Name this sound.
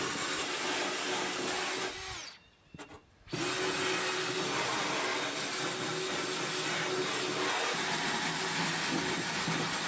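cordless drill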